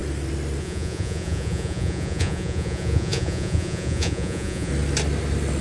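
A steady low mechanical hum of a motor running, with faint, evenly spaced clicks about once a second from about two seconds in.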